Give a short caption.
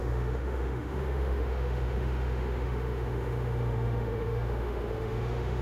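Belarus tractor's diesel engine running steadily and labouring as it pulls a heavily loaded sugarcane trolley, with black smoke from the exhaust showing it is under heavy load.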